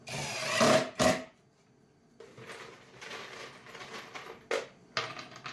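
Cordless drill driving a drywall screw into plywood: one loud run that builds up, then a short second burst. After a pause, screws rattle as a hand rummages in a coffee can of them, with a few sharp clicks as screws are dropped onto the plywood.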